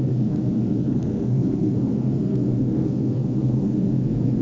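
Steady cabin noise of a Boeing 767 in flight, heard from a window seat over the wing: jet engine drone and airflow as an even, low rumble.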